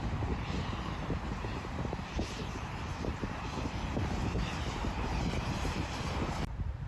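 Wind buffeting the microphone over a steady outdoor rumble of engines or traffic. Near the end the sound cuts abruptly to a duller rumble.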